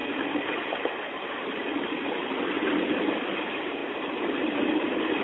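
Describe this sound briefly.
Indian Railways passenger coaches rolling past close by at speed: a steady rumble of steel wheels on the rails with a few faint clicks.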